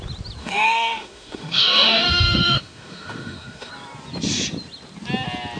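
Sheep in a running flock bleating three times: a call about half a second in, a louder, longer bleat about one and a half seconds in, and a shorter one near the end, with a brief hiss in between.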